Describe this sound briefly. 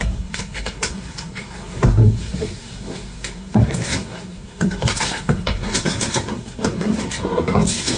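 Scattered knocks and clicks of jars and bottles being set onto kitchen cupboard shelves.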